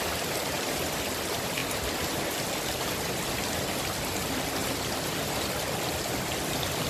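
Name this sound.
rain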